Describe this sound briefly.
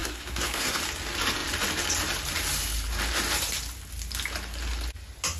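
Stovetop cooking noise.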